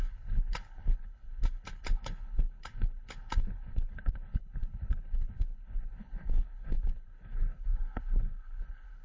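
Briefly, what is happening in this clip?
Paintball markers firing.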